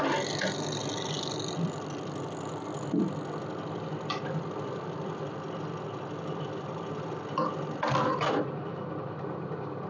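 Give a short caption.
Industrial buttonhole sewing machine running and stitching a buttonhole, a steady mechanical hum.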